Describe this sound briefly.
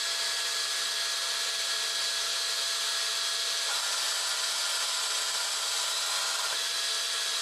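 CPAP blower fan.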